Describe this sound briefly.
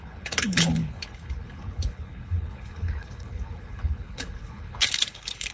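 Spoon scraping and thick, sticky ube halaya (purple yam jam) being dropped and spread into a cookie tart shell: soft wet plops with a few sharp scrapes, over a steady low rumble.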